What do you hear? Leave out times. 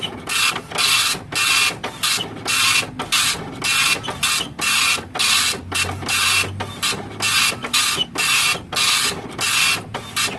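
Epson LX-300+ 9-pin dot matrix printer printing its bidirectional alignment pattern.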